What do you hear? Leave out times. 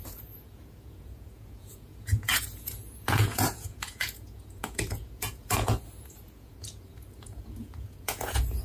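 Metal spoon clinking, knocking and scraping against a stainless steel pot and the crab shells as it moves through a crab and shrimp coconut stew.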